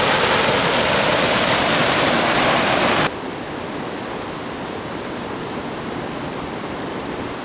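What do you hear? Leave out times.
Loud steady rushing of water.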